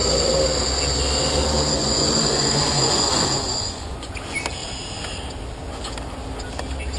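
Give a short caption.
XAircraft DIY-Hexa hexacopter's six electric motors and propellers whining steadily.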